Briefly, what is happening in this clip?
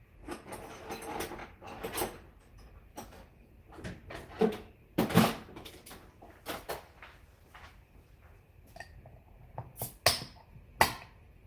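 Kitchen handling noises as a bottle opener is fetched: scattered clinks and knocks with some rustling.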